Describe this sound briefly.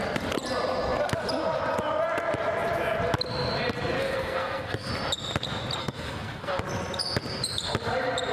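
Basketball dribbling and bouncing on an indoor gym floor, sharp repeated bounces echoing in the hall, mixed with players' voices and calls.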